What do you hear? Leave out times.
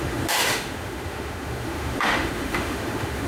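Hard plastic covers of a portable embroidery machine and a screwdriver knocking and clattering on a wooden workbench as the machine is taken apart.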